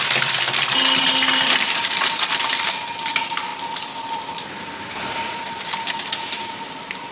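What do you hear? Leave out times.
Automated food-factory machinery running, a dense clattering noise over a steady high whine.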